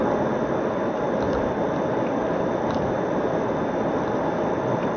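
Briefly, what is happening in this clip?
Steady road and tyre noise heard from inside a car cruising at highway speed, with a faint high steady tone running under it.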